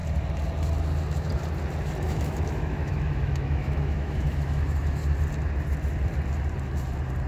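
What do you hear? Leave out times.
Steady low rumble of wind buffeting the microphone, with light crinkles and rustles as a plastic bag and gloves are handled.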